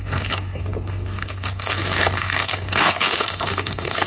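Foil wrapper of a 2021 Panini Prizm baseball card pack crinkling and tearing as it is ripped open by hand. The crackle starts about a second in and gets louder, with a few sharp rips.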